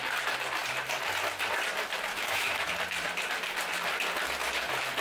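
Plastic shaker bottle being shaken hard to mix a powdered drink mix into water: a fast, continuous rattling and sloshing with no break.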